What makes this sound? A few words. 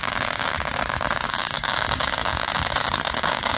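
firework fountain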